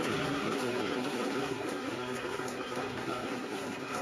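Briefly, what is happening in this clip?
Electric meat slicing and shredding machine running steadily.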